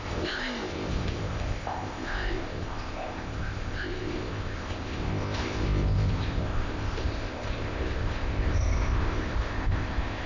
haan, marktpassage
steps and toy machine for kids
project: : resonanzen - neanderland - social ambiences/ listen to the people - in & outdoor nearfield recordings
21 April 2008